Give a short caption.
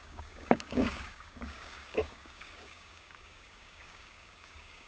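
Water movement heard underwater.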